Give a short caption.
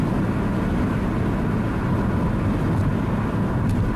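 Opel Astra Coupe driving at road speed, a steady mix of engine and tyre noise.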